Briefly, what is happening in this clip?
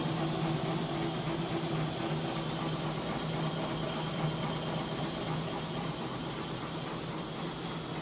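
Single-straw wrapping and printing machine running steadily, a continuous mechanical hum and clatter.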